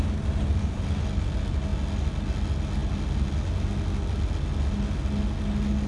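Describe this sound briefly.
Scania double-decker bus under way, heard from its upper deck: steady low engine drone and road rumble with a held hum.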